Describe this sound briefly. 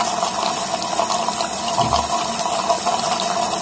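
Tap water running steadily into a sink, with occasional short clicks over it.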